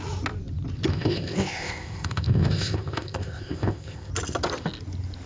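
Knocks, clicks and clatter of the fish and gear being handled in a small jon boat, over a steady low hum.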